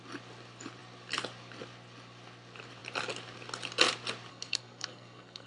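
Crunchy ridged potato chips (Ruffles Queso) being chewed with the mouth closed: irregular crisp crunches, the loudest about three and a half seconds in.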